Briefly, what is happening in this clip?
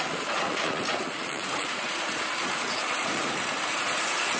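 Heavy construction machinery running: the diesel engines of trucks and earthmoving vehicles make a steady mechanical noise.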